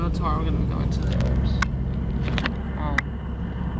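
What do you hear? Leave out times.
Steady low engine and road rumble heard from inside a moving car's cabin, with a voice speaking indistinctly at times over it.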